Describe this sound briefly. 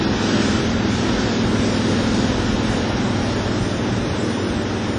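A steady, low engine drone from a distant motor, with some wind noise on the microphone; it starts abruptly a moment in.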